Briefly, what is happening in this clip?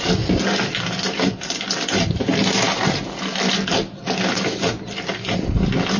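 Clear slime packed with short plastic tube pieces being pressed and kneaded by hand, giving dense wet crackling, clicking and squishing.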